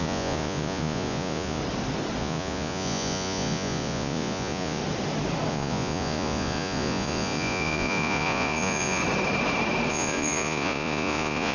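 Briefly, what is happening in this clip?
Moscow Metro 81-765 "Moskva" train pulling out of the station. Its electric traction drive whines, and a lower tone rises in pitch as it speeds up, with regular clicking from the wheels.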